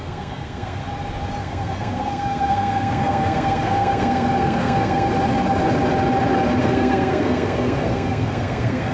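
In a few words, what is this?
train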